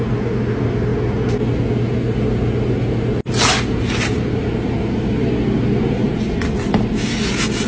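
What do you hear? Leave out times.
Steady low hum of kitchen equipment.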